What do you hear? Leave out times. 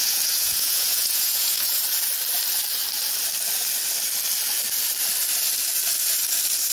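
T-bone steak sizzling on a cast-iron grill pan over a wood fire.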